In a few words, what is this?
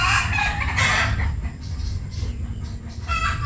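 bird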